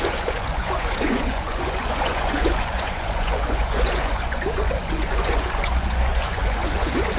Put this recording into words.
The small Voise river in the quiet village of Houx.